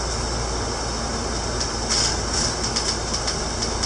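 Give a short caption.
Steady running noise inside the upper deck of a double-decker bus cruising on a highway: engine hum, tyre noise and air-conditioning, with a few brief rattles or clicks from the bus body.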